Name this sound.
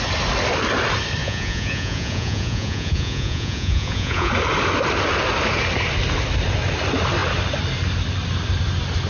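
waves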